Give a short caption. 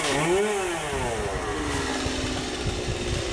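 Two-stroke gas chainsaw running in a tree, revved up to full speed and let back down to idle several times, as in a series of cuts, with a steady idle between the bursts.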